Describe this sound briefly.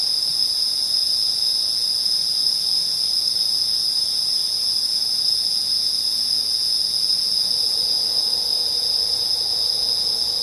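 Crickets and other insects singing in a steady, unbroken chorus: several constant high tones layered together.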